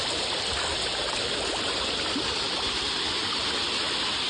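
Shallow creek water rushing steadily over rock in small rapids, with one brief tap about halfway through.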